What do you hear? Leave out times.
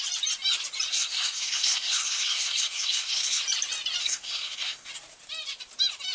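A flock of zebra finches calling.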